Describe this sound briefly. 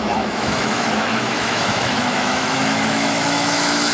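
Race car passing at speed on the circuit.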